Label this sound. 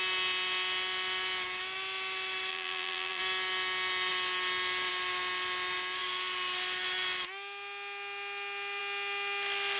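rotary tool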